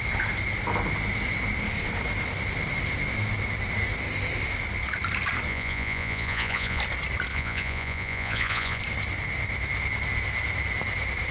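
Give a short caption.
Night insect chorus: crickets trilling steadily in two high, unbroken tones over a low hum.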